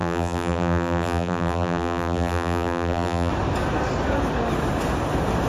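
Steady low rumble of harbour background noise, even throughout with no distinct events.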